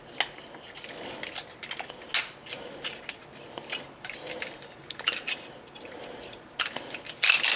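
Plastic parts of a Fansproject Columpio transforming robot figure clicking as it is twisted and folded by hand: a run of small clicks, one sharp snap about two seconds in, and a quick cluster of louder clicks near the end.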